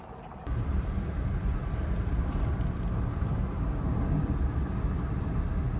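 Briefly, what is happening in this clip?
Steady low rumble of a car driving on a highway, heard from inside the cabin: road and engine noise.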